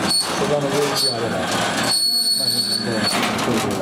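Several people talking at once, steady overlapping chatter. A thin, steady high-pitched tone sounds for about a second in the second half.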